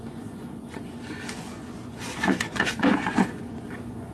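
A few sharp knocks and clicks, the loudest about three seconds in: small toy figures being handled and set down on a hard surface. A faint steady hum sits underneath.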